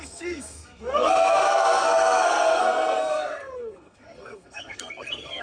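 Crowd of rap battle spectators giving one long collective shout that starts just over half a second in, lasts about two and a half seconds and falls away as it ends, followed by scattered voices.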